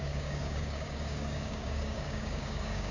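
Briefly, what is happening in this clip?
Outboard motor of a small motorboat running steadily while towing seven rowing boats, heard as a low, even hum from across the water.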